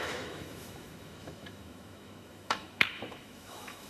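Two sharp snooker-ball clicks about a third of a second apart, some two and a half seconds in: the cue tip striking the cue ball, then the cue ball hitting a red on a shot that pots it.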